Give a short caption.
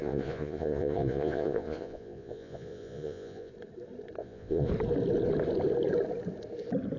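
Scuba diver breathing underwater through a regulator.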